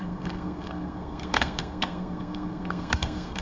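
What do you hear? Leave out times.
Computer keyboard keys clicking in short, irregular clusters of keystrokes.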